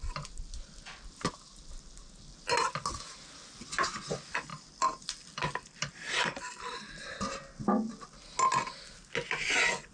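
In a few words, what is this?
kitchen utensils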